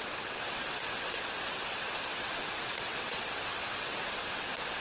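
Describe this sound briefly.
Sperm whale echolocation clicks picked up by a hydrophone.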